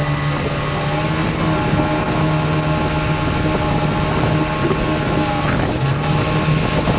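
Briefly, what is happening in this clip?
A river longboat's outboard motor running steadily under way, over the rush of water along the hull.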